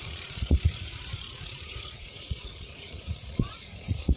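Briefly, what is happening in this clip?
Small boat engines running steadily in the distance under a hiss, broken by about ten sharp, short low thumps.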